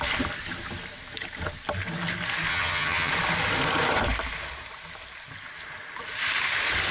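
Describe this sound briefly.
Small waves surging and washing up around a dinghy's hull at the shoreline, rising and falling in four swells, with a few knocks and rattles from the boat's hull and rigging being handled.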